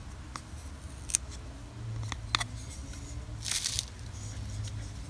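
Clip-point bowie knife cutting a pot-hook notch into a peeled wooden stick: a few small sharp clicks as the blade tip bites into the wood, and a brief scraping shave about four seconds in, over a steady low rumble.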